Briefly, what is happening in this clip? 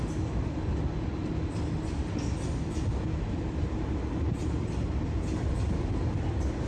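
Double-deck electric passenger train passing slowly on the tracks: a steady low rumble and motor hum, with scattered brief high clicks and squeaks from the wheels.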